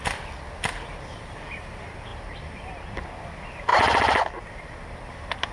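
Airsoft rifle firing one short full-auto burst of about half a second, a rapid even string of shots about four seconds in. A few single sharp clicks come before and after it.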